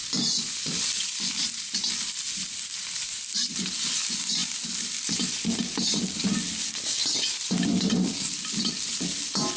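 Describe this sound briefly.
Metal ladle scraping and tossing vegetable scraps in hot oil around a Yamada carbon steel wok, in irregular repeated strokes over a steady sizzle: the oil-rubbing stage of seasoning a new wok.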